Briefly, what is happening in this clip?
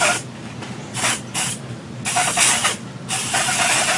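Handheld propellant spray bottle spraying DuraCoat finish in a series of hissing bursts. Short squirts come first.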